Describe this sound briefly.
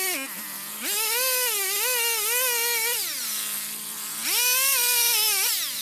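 Stihl MS 170 two-stroke chainsaw cutting brush and small saplings.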